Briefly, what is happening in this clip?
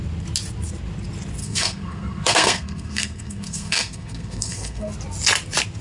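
Cassava root being peeled: a knife scraping and cutting into the tough skin, and the thick peel cracking and tearing as it is pulled off by hand.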